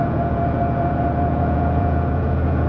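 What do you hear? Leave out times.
A 2002 Neoplan AN440LF transit bus on the move, heard from inside the passenger cabin: its Cummins ISL diesel engine and Allison automatic transmission give a steady drone.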